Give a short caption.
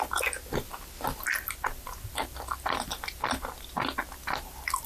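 Close-miked biting and chewing of chewy cream-filled rice cakes, with many irregular short wet clicks and mouth sounds. The cakes are still partly frozen.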